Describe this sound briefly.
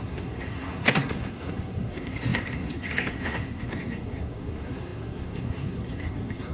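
Scattered light clicks and knocks of gloved hands handling the injection pump's electrical connector and wiring in a diesel engine bay, over a steady low hum.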